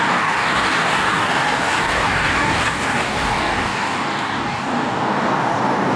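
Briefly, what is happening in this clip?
A bunch of road-racing bicycles riding past at speed.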